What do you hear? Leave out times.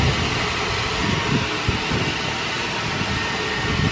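Steady hiss of a self-serve car wash pressure wand spraying a car wheel and tyre, with a few low thumps as a brush scrubs the rim.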